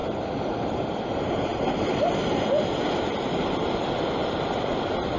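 Sea swell surging and breaking against shoreline rocks: a steady wash of surf. Two short, faint chirps come about two seconds in.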